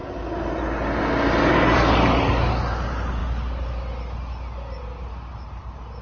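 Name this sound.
car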